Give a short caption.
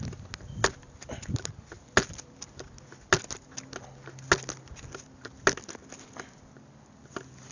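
Crutches and a foot moving over dry grass and twigs.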